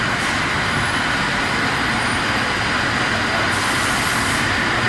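Wickman 1 3/8"-6 six-spindle automatic bar lathe running, a steady, dense mechanical noise.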